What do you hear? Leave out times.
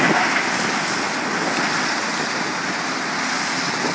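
A steady, loud din of heavy quarry machinery: the diesel engines of Cat 325 and Cat 345 hydraulic excavators and a tracked mobile crusher running as rock is dug and loaded.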